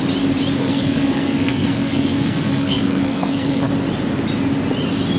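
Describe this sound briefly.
Outdoor ambience: birds chirping in short high calls scattered throughout, over a steady low hum and a constant high-pitched drone.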